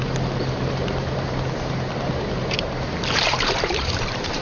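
Water splashing and sloshing at a pond's edge as a hooked fish thrashes in a landing net, with a stronger burst of splashing about three seconds in.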